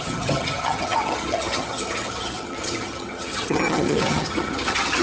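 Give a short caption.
Kitchen clatter.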